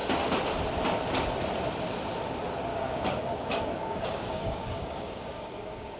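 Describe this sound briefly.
Sangi Railway 270-series narrow-gauge electric train pulling in and braking to a stop, with rapid wheel clatter over rail joints and the heavy growl of its nose-suspended traction motors.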